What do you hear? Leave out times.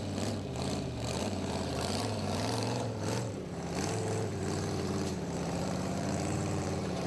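Rock bouncer buggy's engine revving in repeated surges as it claws up a rock ledge. The pitch rises and falls throughout, dips briefly.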